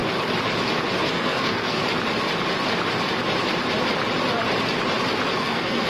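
Heidelberg SORMZ two-colour offset printing press running, a steady, unbroken mechanical noise.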